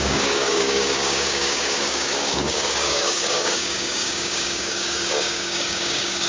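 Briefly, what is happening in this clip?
Pressure washer running, its motor and pump humming steadily.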